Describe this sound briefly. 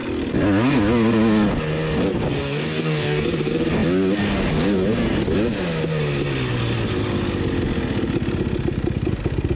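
Husqvarna TC250 two-stroke dirt bike engine being ridden hard, its pitch rising and falling as the throttle is opened and closed.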